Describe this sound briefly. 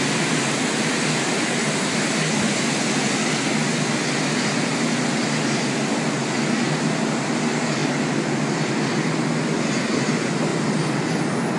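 Coal-handling conveyors and machinery in a power plant's coal bunker bay running: a loud, steady industrial noise.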